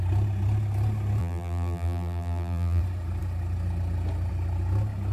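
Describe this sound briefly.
JCB 3DX backhoe loader's diesel engine running, its note rising and falling again and again as the throttle and load change.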